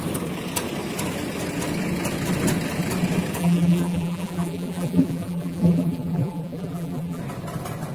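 An engine running steadily, a continuous drone with a low hum, with scattered short clicks over it.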